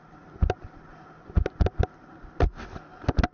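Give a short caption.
Steady drone of the towing motorboat's engine.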